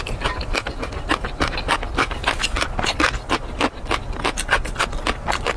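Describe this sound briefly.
Close-miked eating sounds: a rapid run of wet chewing and mouth clicks, with a spoon scraping and clinking in a glass bowl.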